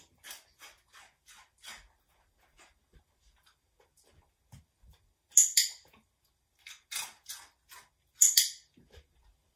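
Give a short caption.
Light clicks and taps in small clusters as a dog steps and pivots on a small raised training perch on carpet, with three louder sharp clicks among them.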